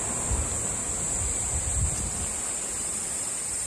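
Crickets chirring in a steady high-pitched drone, with a couple of soft low thumps about half a second and two seconds in.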